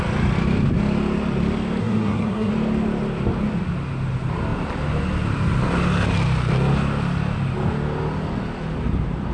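Motor vehicle engine drone in a street, loudest about a second in and again around the middle.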